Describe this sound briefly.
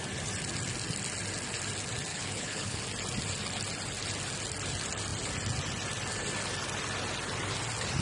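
Garden sprinklers spraying water over a lawn, a steady rain-like hiss of falling spray.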